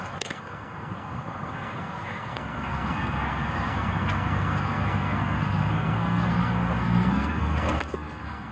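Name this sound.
softball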